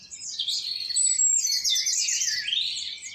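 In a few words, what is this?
birds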